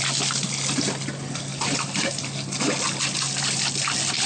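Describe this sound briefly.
Garden hose spray hissing and splashing on a concrete driveway, broken by many short, sharp wet snaps and splats as a golden retriever bites at the stream of water.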